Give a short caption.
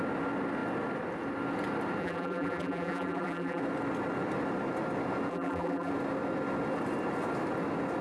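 Steady cabin noise of an Airbus A320neo airliner in cruise: a constant rush of airflow with a steady engine hum holding a few fixed tones.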